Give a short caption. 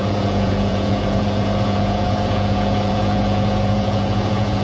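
Beko WTK74011W front-loading washing machine spinning its drum on a 1400 rpm spin-and-drain cycle, with a steady low hum under a motor whine that slowly rises in pitch as the drum picks up speed.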